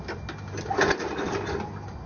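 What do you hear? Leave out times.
Cold air-cooled engine of a Craftsman push mower being cranked on its recoil pull-starter.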